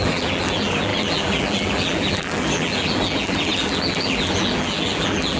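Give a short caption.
A brooder full of five-week-old chicks (Barred Plymouth Rocks, Golden Buffs and Easter Eggers) peeping and chirping all together. Many short high calls overlap without a break, over a low steady hum.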